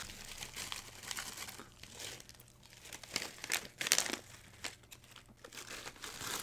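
A plastic-foil snack bag of chili nuts being pulled open and handled, crinkling in irregular bursts.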